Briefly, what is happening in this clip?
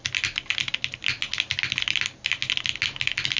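Typing on a custom 60% mechanical keyboard, a roywerkz Integral with lubed Gateron Ink Black linear switches on a top-mounted polypropylene plate and GMK doubleshot ABS keycaps.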